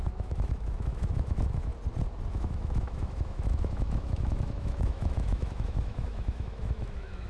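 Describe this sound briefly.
Rental electric scooter rolling along a paved path: the small hard wheels rattle and knock irregularly over the surface, over a steady low rumble.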